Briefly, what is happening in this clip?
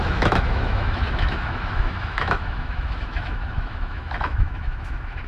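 A 15-inch gauge miniature railway train running and fading away into the distance, with a low rumble and scattered sharp clicks.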